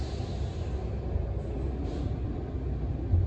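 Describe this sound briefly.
C14 metro train heard from inside the car at floor level.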